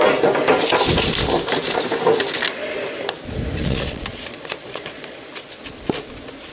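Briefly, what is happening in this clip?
Steel scissors snipping through a sheet of paper, with the paper rustling as it is handled and turned.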